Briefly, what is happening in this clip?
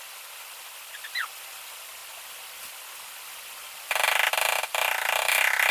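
Green rubber mallet tapping a large ceramic floor tile to bed it level in mortar.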